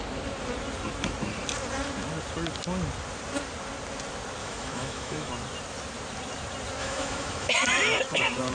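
Honey bees buzzing steadily around an open nucleus hive. A few light clicks come from a metal hive tool working the wooden frames, with a louder burst of noise near the end as a frame is pried up and lifted out.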